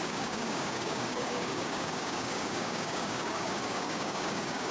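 Steady rush of moving water breaking on the shore, with faint distant voices underneath.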